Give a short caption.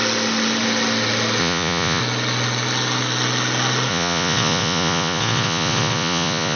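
International farm tractor's engine pulling a sled under full load.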